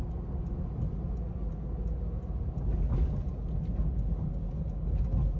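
Steady low rumble of a supercharged Toyota Tundra 5.7-litre V8 and its road noise, heard from inside the cabin of a 4Runner while driving. It swells a little partway through.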